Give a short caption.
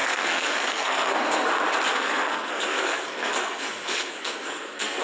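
Ford Ranger Raptor pickup's tyres sliding and spraying loose dirt and gravel: a steady rushing hiss with scattered clicks of flung stones.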